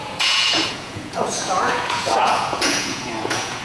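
A loaded barbell clanks sharply about half a second in, the metal ringing briefly, followed by a few smaller knocks and clinks of bar and plates. Indistinct voices are heard as well.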